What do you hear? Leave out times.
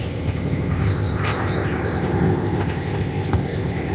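Steady low outdoor rumble of wind on the microphone.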